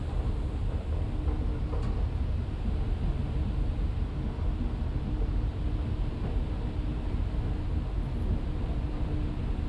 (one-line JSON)
{"title": "wolfsburg, brücke zur autostadt, rolltreppe", "description": "aufgang zur stadtbrücke\ndoppelrolltreppe, morgens\nsoundmap nrw\n- social ambiences, topographic field recordings", "latitude": "52.43", "longitude": "10.79", "altitude": "59", "timezone": "GMT+1"}